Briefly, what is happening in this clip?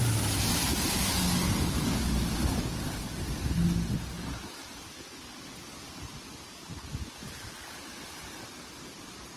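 A car's engine revving as it drives through deep floodwater.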